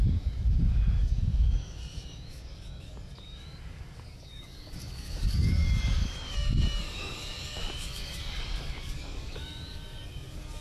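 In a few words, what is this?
wind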